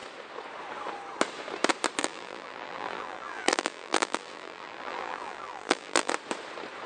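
Aerial fireworks shells bursting in a show: sharp bangs in quick clusters of two or three, about a dozen in all, over a steady background haze.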